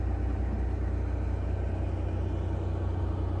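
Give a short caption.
Fishing boat's engine running steadily, a constant low hum.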